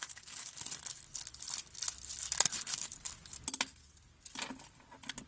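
Packaging crinkling as it is handled: a dense run of crackles for the first three seconds or so, then a few scattered rustles and clicks.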